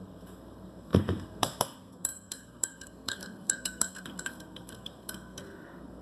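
A spoon stirring coffee in a ceramic mug, clinking against the sides about four times a second for around four seconds. A dull knock comes just before the stirring starts.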